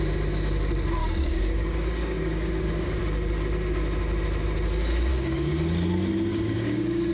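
Engine of heavy harvest machinery running steadily, then revving up about five seconds in, its pitch rising for a couple of seconds and then holding higher.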